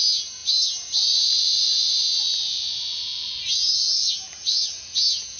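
Robust cicada (minmin-zemi, Hyalessa maculaticollis) singing close up: a run of pulsed 'meen-meen' phrases, about three a second, then one long drawn-out buzzing note lasting about two and a half seconds, after which the pulsed phrases start again.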